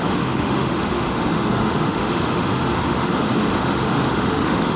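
Steady low roar of a laboratory gas burner flame heating a crucible of baking soda.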